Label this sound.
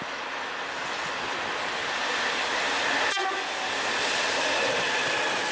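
freight train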